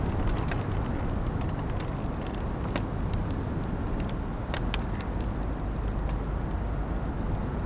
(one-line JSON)
{"title": "lancken-granitz: holunderbaum - the city, the country & me: elder tree", "date": "2013-03-08 17:52:00", "description": "same tree next day\nthe city, the country & me: march 8, 2013", "latitude": "54.36", "longitude": "13.65", "altitude": "3", "timezone": "Europe/Berlin"}